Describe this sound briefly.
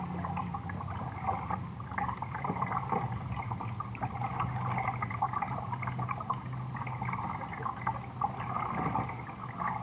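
Water lapping and gurgling against the plastic hull of a sit-on-top kayak.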